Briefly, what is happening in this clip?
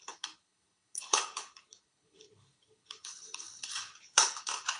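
Kinder Joy plastic egg capsules and their wrapper being handled and pulled apart: an irregular run of plastic clicks, crinkles and scrapes.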